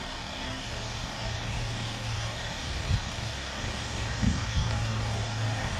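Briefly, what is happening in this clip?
Mercedes-Benz Sprinter van's engine idling steadily.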